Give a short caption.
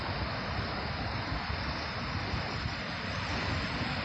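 Ocean surf breaking offshore and washing up a sandy beach: a steady rush of water noise that swells and eases slightly with the waves. Wind rumbles on the microphone underneath.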